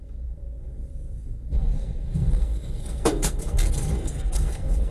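Low rumble of a car, heard through a dashcam inside the cabin, that grows much louder about one and a half seconds in. Then come a run of sharp knocks and crunches for about two seconds, as a car tears through dirt beside the road and throws up a cloud of dust.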